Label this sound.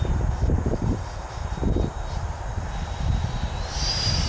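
RC jet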